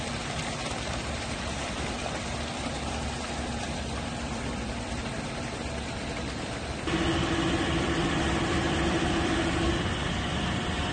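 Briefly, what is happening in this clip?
Laver processing machinery running steadily, with water churning laver in a washing tank.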